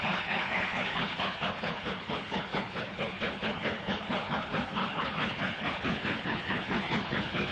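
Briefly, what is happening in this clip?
GWR Manor class 4-6-0 steam locomotive No. 7822 Foxcote Manor working hard with a short train, its two-cylinder exhaust beating in a steady rhythm and growing louder as it approaches, over a hiss of steam.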